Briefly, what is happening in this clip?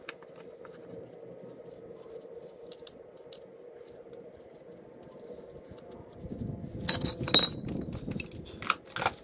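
Metal hand tools and small metal parts clicking and clinking at irregular intervals during scooter repair work, a few strikes ringing out sharply.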